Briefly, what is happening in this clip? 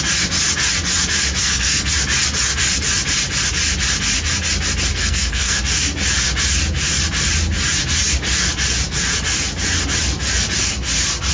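Hand sanding the edge of an MDF board with wet-or-dry sandpaper: fast, even back-and-forth scraping strokes, smoothing and sealing the edge before varnishing.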